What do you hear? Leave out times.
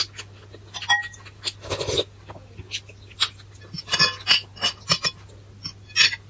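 Metal spoon and fork clinking and scraping against a ceramic plate while scooping fried rice, in faint scattered short clicks.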